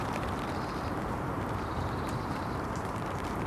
Contención Island Day 30 inner southwest - Walking to the sounds of Contención Island Day 30 Wednesday February 3rd
The Drive
The rain falls
a leaking gutter spills water
into a puddle
A wildlife haven against an old wall
bug hotels and a brush pile
at the base of the wall
A blue tit sits
at the top of a birch tree
oblivious to the rain
A blackbird alarms along the alley
passing me by inches
Car engine noise doesn’t travel
but the seethe of tyre noise does